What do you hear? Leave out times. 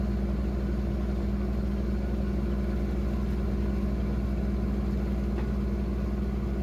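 A fishing trawler's diesel engine running with a steady low drone and an unchanging hum.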